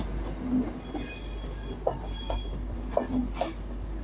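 TransPennine Express Class 185 diesel multiple unit moving out along the platform, its wheels clicking irregularly over the rail joints over a low rumble, with a high-pitched squeal from the wheels from about a half to two and a half seconds in.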